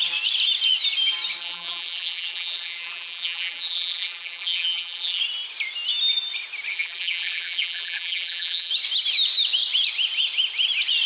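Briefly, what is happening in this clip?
A dense chorus of small birds chirping, many short, quick chirps overlapping one another.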